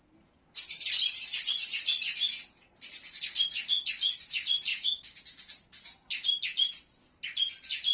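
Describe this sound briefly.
Small caged songbirds chirping in long, fast runs of repeated high notes, several phrases in a row.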